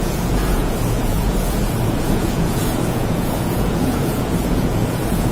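Chalkboard eraser wiping across the board in repeated strokes, a soft swishing over a steady background hiss.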